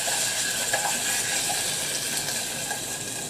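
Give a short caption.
Sliced beef sirloin in hoisin sauce sizzling steadily in a hot frying pan.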